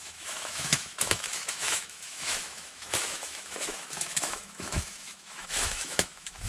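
Footsteps on rough ground outdoors: irregular crunching and rustling steps with a few dull thumps in the second half.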